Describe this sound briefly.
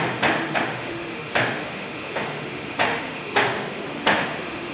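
Marker pen writing on a board.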